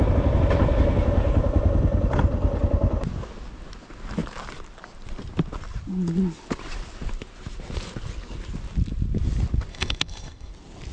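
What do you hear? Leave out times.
Suzuki DR650 single-cylinder engine running as the bike pulls up.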